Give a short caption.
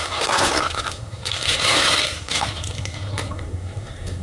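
Clear plastic parts bag crinkling and rustling in gloved hands as small parts are taken out, with a few sharper crackles.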